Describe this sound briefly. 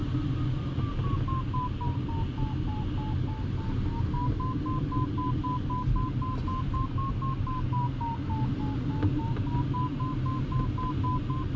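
Glider's audio variometer tone over steady airflow noise in the cockpit.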